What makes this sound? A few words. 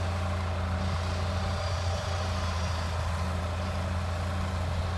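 excavator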